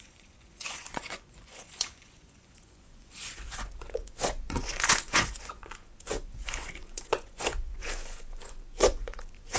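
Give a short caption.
Thick metallic gold slime being squeezed, stretched and pressed by hand, giving irregular sticky clicks and crackles.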